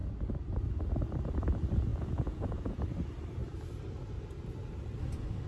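Car air conditioning blowing hard from the dashboard vents, the airflow buffeting the phone's microphone in a gusty low rumble, with the engine running underneath.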